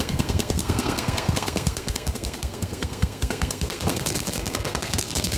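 Percussive head massage: a barber's open hands striking rapidly on the scalp and neck, a fast train of slaps that grows louder about three and a half seconds in.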